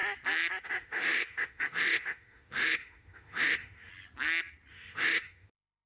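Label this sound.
duck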